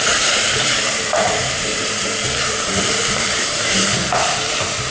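Food sizzling in a pot as a wooden spoon stirs it, with two sharp knocks about three seconds apart.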